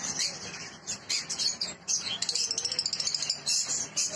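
Many caged small parrots, lovebirds and budgerigars, chirping and chattering together in quick, high-pitched calls with no pause.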